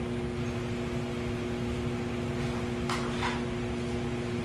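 Steady machine hum, like a running fan, holding two constant tones over a light hiss, with two faint short clicks about three seconds in.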